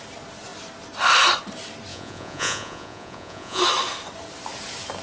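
A woman gasping in shock and distress: three short, sharp intakes of breath, the first, about a second in, the loudest.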